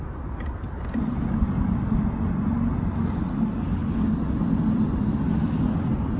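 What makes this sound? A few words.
motor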